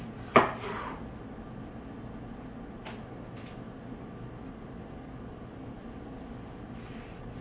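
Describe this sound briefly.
Chef's knife slicing a roasted onion on a wooden cutting board: two sharp knocks of the blade meeting the board.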